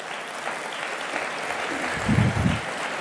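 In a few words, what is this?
applause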